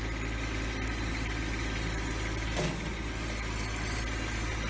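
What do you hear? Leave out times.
Compact tractor engine running steadily, heard from the operator's seat while the front-loader tractor works at a brush pile.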